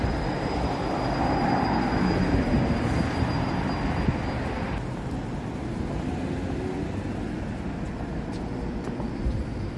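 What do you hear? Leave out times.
City street traffic.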